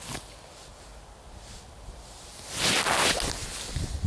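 Golf iron shot: after a quiet address, a short swish of the swing builds about three seconds in and ends in one sharp click as the clubface strikes the ball.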